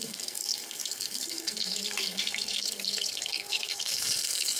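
Gram-flour-battered green chillies (mirchi bajji) deep-frying in hot oil, a steady bubbling sizzle thick with fine crackles.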